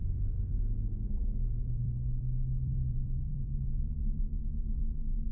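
Car engine running steadily under way, with heavy low road rumble, heard from inside the car; a steady low engine hum settles in about a second in.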